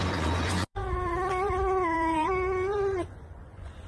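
A pet animal's whining call cut off short under a second in, then one long drawn-out wail held for about two seconds at a steady pitch. Its pitch steps up briefly past the middle before it stops.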